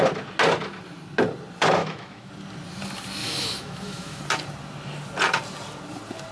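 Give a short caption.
Boards of an old wooden pallet being struck to knock them loose.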